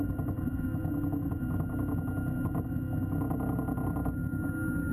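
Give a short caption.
Underwater scooter's electric motor running steadily, heard through the water: a constant whine over a dense low rush of water.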